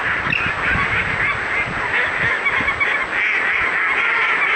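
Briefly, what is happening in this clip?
A large flock of ducks calling: many overlapping quacks and honk-like calls.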